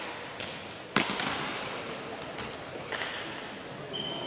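Badminton rackets striking a shuttlecock in a rally: several sharp cracks a second or so apart, the loudest about a second in, echoing in a large sports hall. A brief high squeak comes near the end.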